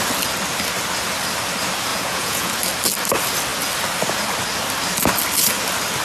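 A knife slicing a shallot by hand, with a few sharp clicks of the blade: a loud one about three seconds in and two more a couple of seconds later, over a faint steady hiss.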